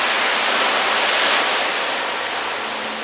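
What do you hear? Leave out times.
Small waves washing up onto a sandy beach.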